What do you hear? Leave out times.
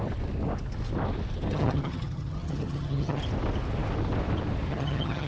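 Wind buffeting the microphone of a mountain biker's action camera while riding.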